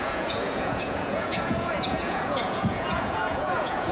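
Basketball being bounced on the court, with scattered sharp knocks, over steady arena crowd noise in a large hall.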